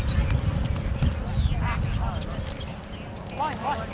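Open-air soccer match sound: a low rumble of wind on the microphone, easing off about halfway through, with a few distant shouts from players and sideline and scattered faint taps.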